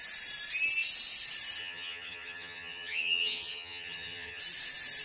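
Insects buzzing in a high, steady drone that pulses in stretches of a second or two, with a few short chirps in between.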